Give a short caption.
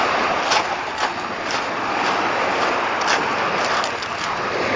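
Small waves washing onto a sand-and-shingle shore in swells, with crunching footsteps on pebbles at a walking pace.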